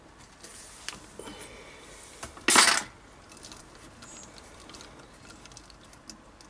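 Steel lathe chuck parts and a chuck key being handled: scattered light metallic clicks and clinks, with one loud, brief metal scrape about three seconds in.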